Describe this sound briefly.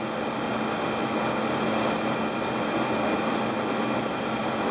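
Steady cockpit noise of an aircraft on final approach.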